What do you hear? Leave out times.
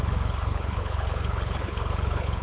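Farm tractor engine running steadily as the tractor drives over a rough dirt track, with a few light clicks and knocks over the engine.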